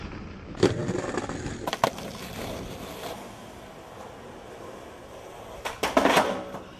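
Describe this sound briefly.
Skateboard wheels rolling over rough pavement, with a series of sharp clacks as the board's tail and wheels strike the ground on tricks.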